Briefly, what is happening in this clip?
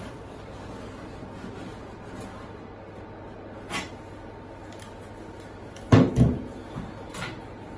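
A knife tip scratching a marking line into the steel door panel: faint scraping with scattered small clicks. Two louder metallic knocks come late on, as the tool or panel is handled.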